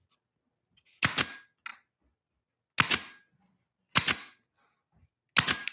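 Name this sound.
nail gun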